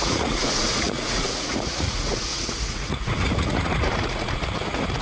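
Storm wind gusting, with many short ticks of rain striking window glass.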